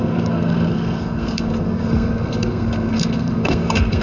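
A steady low motor hum with a few light clicks and taps over it, the sharpest about three and a half seconds in.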